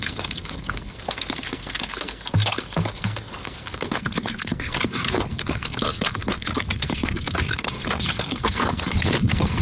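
Pigs eating soaked feed from a pan: rapid wet slurping, smacking and chomping, thickening into a dense run of quick smacks from about three seconds in, with a few short low sounds just before.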